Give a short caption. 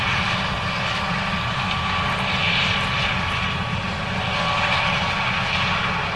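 A John Deere S670 combine running under load as it harvests corn: a steady engine drone and machine hum with a constant high whine.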